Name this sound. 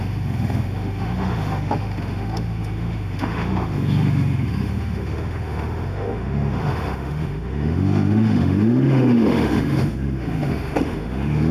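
car engine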